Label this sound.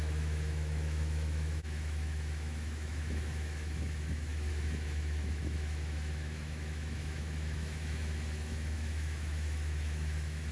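boat engine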